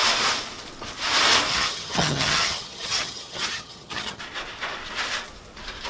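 Dried nettles rustling and crackling as they slide out of a wooden drying tray onto a mesh screen, with a single wooden knock about two seconds in. Then quick, short rustles as gloved hands pull and spread the dry leaves over the screen.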